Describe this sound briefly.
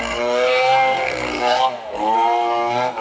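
Stihl two-stroke chainsaw running at full throttle as it rips lengthwise through a log.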